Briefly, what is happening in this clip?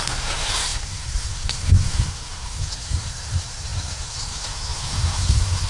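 Hot dogs sizzling faintly on foil over a portable propane grill, with small pops now and then, under a low, uneven rumble.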